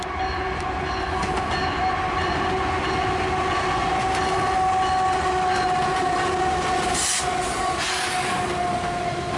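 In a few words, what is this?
freight train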